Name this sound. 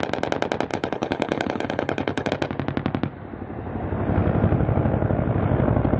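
helicopter gunfire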